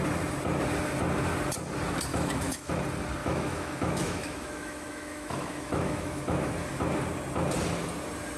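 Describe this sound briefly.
Roll-forming line for metal ceiling carriers running, a steady motor hum under repeated metallic clanks and knocks from the hydraulic cutting head and the steel channels coming off the line.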